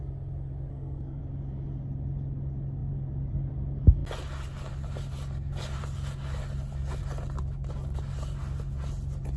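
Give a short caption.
Steady low hum of a car idling, heard from inside the cabin.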